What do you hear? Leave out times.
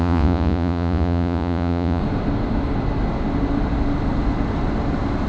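ÖBB Class 4024 Talent electric multiple unit rolling slowly up to the platform and standing, with a steady electrical hum and a faint high whine.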